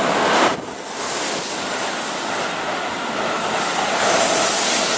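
Keihan 3000-series electric train cars passing close by at a platform: a loud, steady rush of air and wheel-on-rail noise, with a brief dip about three-quarters of a second in.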